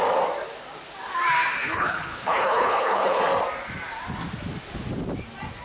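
Steller sea lions calling: a short, loud, hoarse call right at the start and a longer one about two and a half seconds in, followed near the end by lower, pulsing grunts.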